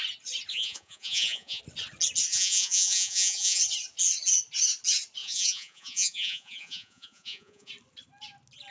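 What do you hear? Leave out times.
A flock of zebra finches calling over one another: a dense, unbroken stream of short, high calls.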